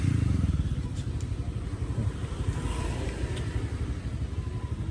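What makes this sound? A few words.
motorcycle engine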